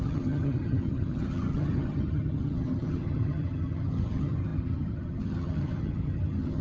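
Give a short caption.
Double-stack intermodal freight train rolling past close by: a loud, steady rumble of the well cars' wheels on the rails.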